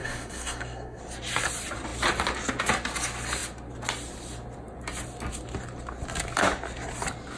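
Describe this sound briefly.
Sheets of printed paper being handled on a desk.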